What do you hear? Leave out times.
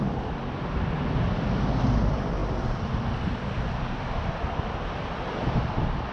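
Street traffic on a multi-lane road: cars driving past with steady tyre and engine noise, swelling as vehicles go by, with wind rumbling on the microphone.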